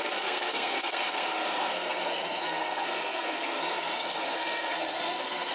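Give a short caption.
A radio-controlled 1/14 scale model bulldozer running, with the ESS-Dual sound kit playing a diesel engine sound through its small speakers over the whine of the electric track drive.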